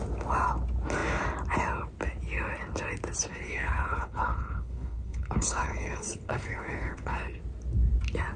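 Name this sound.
finger tapping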